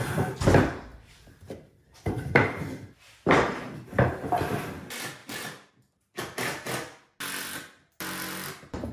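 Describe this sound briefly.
A string of short power-tool bursts, among them a cordless drill driving screws into 2x4 lumber, with wood being handled and knocked in between.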